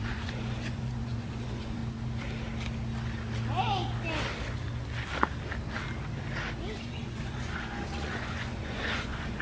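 A toddler's faint babbling over a steady low hum, with one sharp click a little past halfway.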